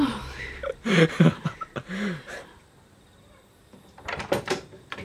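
A farmhouse door's latch and lock clicking and rattling in several sharp clicks as the door is unlocked from inside, starting about three and a half seconds in. Before that a woman's voice makes a few brief sounds, followed by a short quiet gap.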